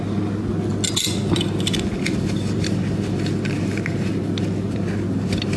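A metal belt buckle being dried off by hand: a few scattered small metallic clicks and taps, the sharpest about a second in, over faint handling noise.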